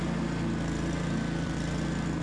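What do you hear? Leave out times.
Commercial walk-behind lawn mower's petrol engine running steadily at working speed while it cuts grass, a constant hum with no breaks or changes in speed.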